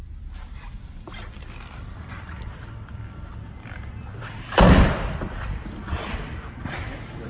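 A single loud slam about four and a half seconds in, with a short echo after it, over faint low voices.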